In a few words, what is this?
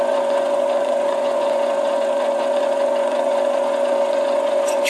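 metal lathe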